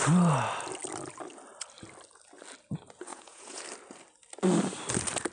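Water splashing and dripping as a gill net holding a large fish is hauled out of a lake, with a short burst of sharper splashes about five seconds in.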